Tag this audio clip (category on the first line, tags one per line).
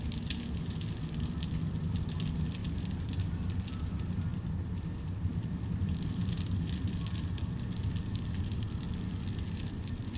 Soundscapes > Nature
weather-data
natural-soundscape